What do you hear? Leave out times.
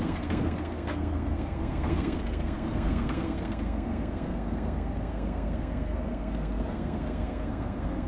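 Dennis Dart single-deck bus heard from inside the saloon while under way: its diesel engine running under load through an Allison AT545 four-speed automatic, with a deep rumble and an engine note that shifts pitch several times. Panels and fittings rattle and knock now and then over the road.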